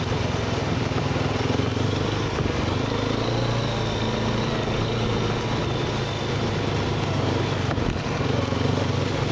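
ATV (four-wheeler) engine running steadily while riding, its pitch shifting a little with the throttle.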